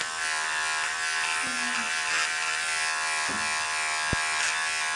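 Electric shaving razor buzzing steadily as it is run over a knitted sock to shave off loose threads and fuzz, with one short knock about four seconds in.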